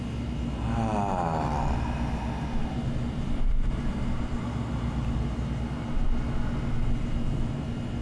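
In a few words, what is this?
sigh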